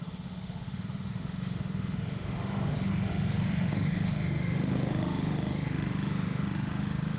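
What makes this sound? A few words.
motorcycle engine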